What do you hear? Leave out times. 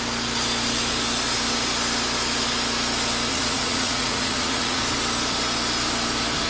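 Sawmill engine running steadily while pine boards are milled.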